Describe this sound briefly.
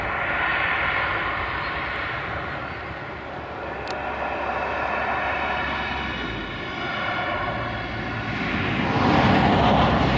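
A distant engine droning with a steady pitch, swelling and fading several times.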